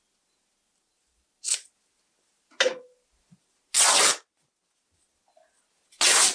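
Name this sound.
fabric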